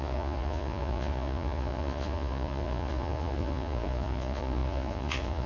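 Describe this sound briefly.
A steady low mechanical hum, with two sharp clicks.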